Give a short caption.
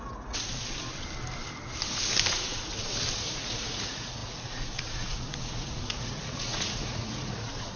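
Rustling of Douglas fir branches and needles as a climber handles the limb and rigging rope.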